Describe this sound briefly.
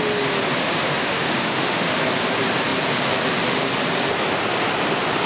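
Whitewater rapids rushing steadily over rock, a continuous loud roar of water.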